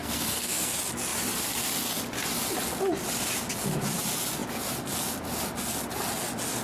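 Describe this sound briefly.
Paint roller being rolled over garage door panels: a rough rubbing swish, repeated stroke after stroke.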